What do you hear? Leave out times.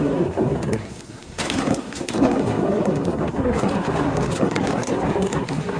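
Mountain bike riding fast over a rough, rocky trail: tyres rumbling over rocks.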